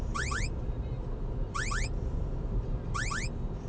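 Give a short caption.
Stinger DSI Computer radar detector sounding its alert for Ka-band police radar at 34.3 GHz.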